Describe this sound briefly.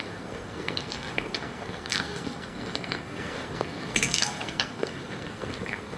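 Two people eating chicken feet and fries: wet chewing and biting.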